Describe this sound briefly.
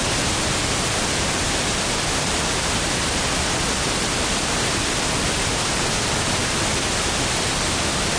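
Loud, steady static hiss, like white noise, heaviest in the treble. It does not change, and no voices or other sounds come through it.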